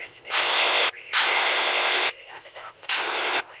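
Motorola HT1250 handheld radio's speaker hissing with open-squelch static in three bursts as the squelch button is pressed and let go: about half a second, then about a second, then half a second again, each starting and stopping abruptly.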